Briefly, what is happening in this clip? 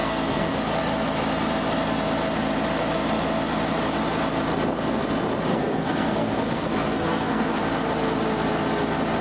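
John Deere X585 garden tractor's V-twin engine running steadily as the tractor drives along.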